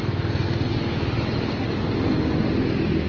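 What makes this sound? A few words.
vehicle engine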